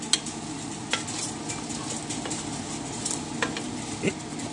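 Wooden spoon stirring raw rice, diced onion and carrot in a stainless steel pot, the grains rustling and scraping, with a steady sizzle of butter underneath and scattered light clicks of the spoon against the pot. The rice is being sautéed in the butter for a pilaf.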